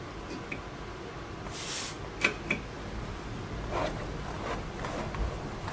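Leftover pinion bearing being worked out of a differential housing by hand: a brief scraping rush about one and a half seconds in, two sharp clicks just after, then a few softer rubs.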